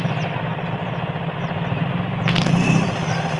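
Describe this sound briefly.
Steady low engine drone.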